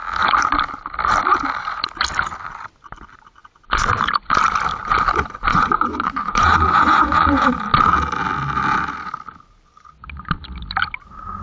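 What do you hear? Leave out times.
Water rushing and scraping over an underwater line camera's housing in irregular surges as a hooked common carp drags it about, with a few sharp knocks and short lulls between the pulls.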